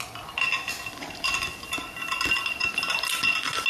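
Ice cubes clinking inside a stainless-steel insulated tumbler as it is handled: a scatter of small sharp clicks with a faint ringing, growing busier toward the end.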